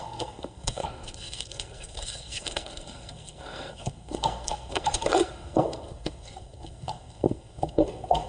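Cylinder head of a Ford 2.7L EcoBoost V6 being worked loose from the block, where it is held fast on its locating dowels: faint clicks and scrapes at first, then sharp knocks starting about six seconds in and coming roughly two a second near the end.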